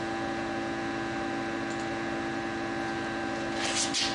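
Steady electrical and mechanical hum from a CNC router set-up at rest, holding a few fixed tones. A brief clatter comes near the end.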